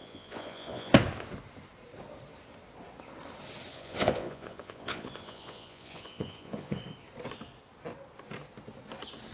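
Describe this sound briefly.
Plastic clicks, knocks and snaps as the plastic inner door module panel of a Range Rover Evoque front door is worked loose by hand.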